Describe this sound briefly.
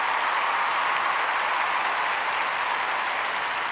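Crowd applause and cheering laid over the replay.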